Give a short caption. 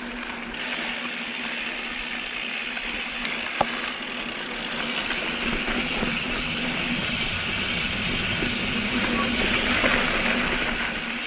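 Mountain bike riding down a dirt trail: wind rushing over the camera microphone and tyres rolling over dirt and rock, with a few sharp knocks as the bike hits bumps.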